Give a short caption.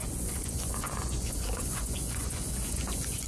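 Gloved hand sprinkling flake salt on a raw porterhouse steak, patting it in and turning the steak on a plate.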